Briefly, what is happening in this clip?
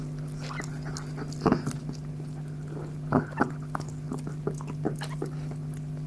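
Chihuahua mother licking and chewing at her newborn puppy: wet smacking and sharp clicks over a steady low hum.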